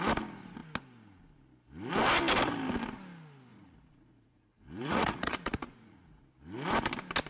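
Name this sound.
car engine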